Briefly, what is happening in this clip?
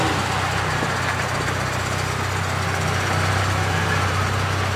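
Mitsubishi Lancer Evolution IV's turbocharged 4G63 inline-four idling steadily through a straight-pipe exhaust.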